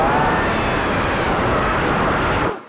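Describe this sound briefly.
The brushless motors and propellers of a GE 220 FPV mini quadcopter, recorded by the camera on the quad itself. The whine rises and falls in pitch as the throttle is punched and cut, with repeated sudden gaps.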